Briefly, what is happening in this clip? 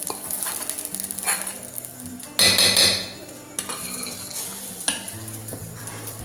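Shallots, drumstick leaves and mustard seeds sizzling in hot oil in a small kadai while being stirred.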